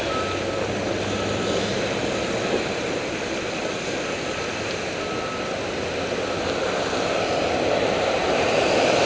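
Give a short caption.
City street traffic running past.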